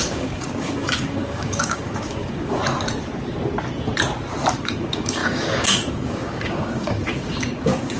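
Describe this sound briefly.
Close-miked chewing of noodles: irregular, crisp mouth clicks and crunches.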